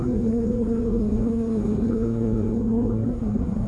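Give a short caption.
Benelli TNT 600i inline-four motorcycle with an IXIL aftermarket exhaust, ridden under way. The engine note climbs and drops with throttle and gear changes several times.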